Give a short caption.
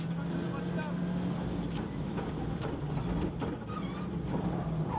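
Subaru Impreza N4 rally car's turbocharged flat-four engine heard from inside the cabin at racing speed, revs climbing and dropping again and again through gear changes, with short lifts off the throttle.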